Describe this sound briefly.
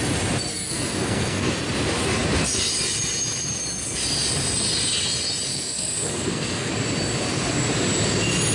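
Railroad tank cars rolling past, steel wheels rumbling on the rails, with short high-pitched squeals from the wheels coming and going throughout.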